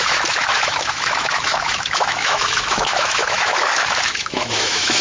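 Hands sloshing and splashing through shallow muddy water while groping in the mud for catfish, with busier spells near the start and about three and a half seconds in.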